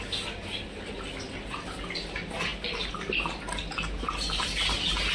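Dogs lapping and eating a wet, milky meal from a plastic bowl: quick irregular wet slurps and clicks that grow busier near the end.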